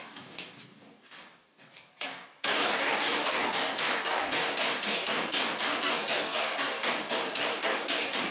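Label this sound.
slapper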